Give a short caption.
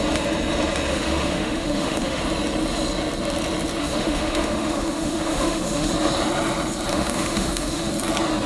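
Handheld kitchen blowtorch burning with a steady hiss while it caramelizes sugar sprinkled on rice coconut pancakes.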